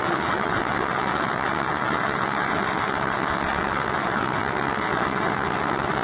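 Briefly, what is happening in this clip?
Heavy tropical rain with strong gusting wind: a steady, loud rush of rain and wind through the trees that swells and eases slightly.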